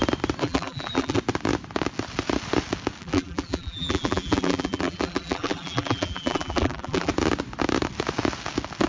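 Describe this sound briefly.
Fireworks going off in rapid, continuous bangs and crackles, with several short falling whistles from whistling fireworks.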